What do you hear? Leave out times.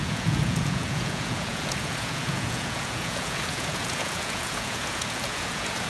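Steady rain falling throughout.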